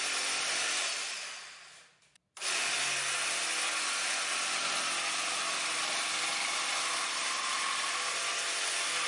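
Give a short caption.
Cordless jigsaw cutting through a shelf board, its blade running steadily.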